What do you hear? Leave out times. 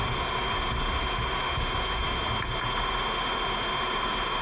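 Steady cockpit noise of a C-5 Galaxy in cruise.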